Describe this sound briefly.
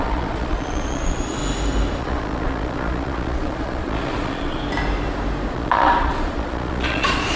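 Glassware and bottles handled on a tabletop.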